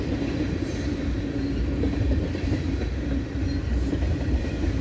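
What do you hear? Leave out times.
Freight cars of a long mixed freight train, covered hoppers and tank cars, rolling steadily past. The steel wheels make an even rumble and clatter on the rails, with a steady low hum running through it.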